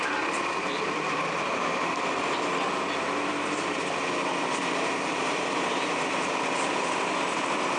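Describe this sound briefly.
Cabin of a 2002 Blue Bird CS transit bus under way: the Cummins ISC diesel and Allison B400R transmission running with a steady drone and a few held tones, over rattling from the body and fittings.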